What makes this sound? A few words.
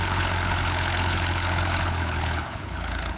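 tractor engine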